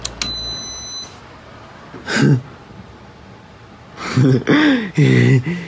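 Two quick clicks and a brief faint high-pitched beep, then a man's wordless voice: a short grunt about two seconds in and two longer hums or sighs, the loudest sounds, near the end.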